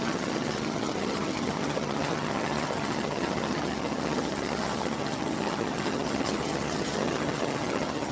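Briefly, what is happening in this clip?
MV-22 Osprey tiltrotor running on the ground, a steady dense rushing engine and rotor noise.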